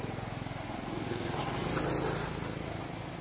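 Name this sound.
vehicle engine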